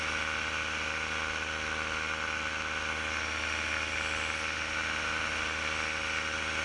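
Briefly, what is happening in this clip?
Renegade paramotor engine and propeller running steadily in powered paraglider flight, a constant loud drone.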